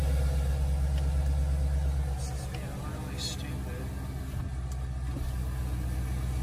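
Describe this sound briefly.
C7 Corvette's 6.2-litre V8 idling steadily after a spark plug change, running smoother than the bad shaking it had before.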